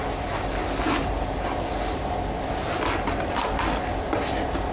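A comb drawn through long hair: a few short rasping strokes, one at the start, one about a second in and several bunched together about three to four and a half seconds in, over a faint steady hum.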